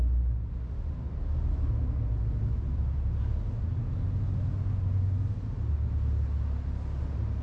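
Boat engines running through the inlet, a loud steady low rumble, mixed with wind buffeting the microphone and the wash of waves.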